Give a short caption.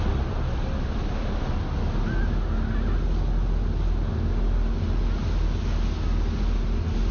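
Wind buffeting the microphone over the steady rush of turbulent, foaming tidal current churning around a sightseeing ship, with the ship's engine humming low underneath.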